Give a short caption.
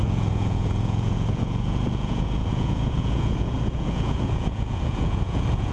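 Motorcycle engine idling steadily.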